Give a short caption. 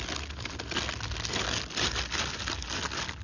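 Plastic bag crinkling and dry rice straw rustling as they are handled close to the microphone: an irregular run of crackles, over a steady low rumble.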